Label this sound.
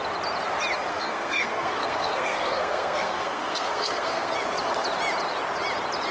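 bird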